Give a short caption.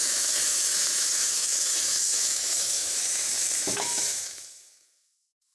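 Pork fillet pieces searing in hot oil in a wok.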